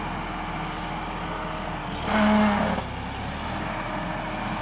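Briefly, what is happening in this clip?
Standard 345 tractor's diesel engine running hard under load while bogged in mud.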